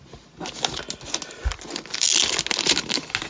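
Clear plastic bag crinkling and rustling as hands work it open around a stack of trading cards. It starts about half a second in and is loudest about two seconds in.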